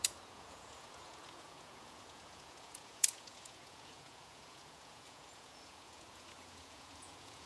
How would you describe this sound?
Soundscapes > Nature
Sticks snapping in nature
Sticks snapping in a forest with trees rustling and birds chirping. Recorded with a Rode NTG-3.